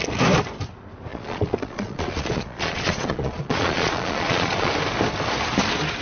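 Cardboard shipping box being handled and opened by hand: cardboard scraping and rustling with short knocks, turning into steadier scraping about halfway through.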